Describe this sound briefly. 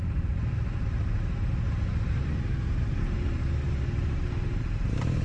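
Motorcycle engines pulling away and riding on the road, heard from a bike-mounted camera.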